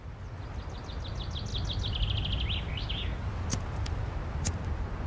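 A bird sings a trill of chirps that speeds up and ends in a couple of quick sweeps. Then come four sharp single clicks of a lighter being struck, over a low steady rumble.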